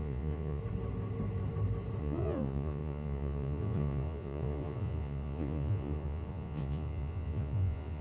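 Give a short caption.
Limited express electric train running, heard from inside the carriage.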